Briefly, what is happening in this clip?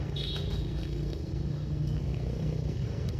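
A steady low motor hum, like an engine running.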